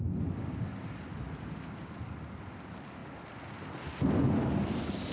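Heavy rain pouring down with a low rumble of thunder, starting suddenly and surging louder about four seconds in.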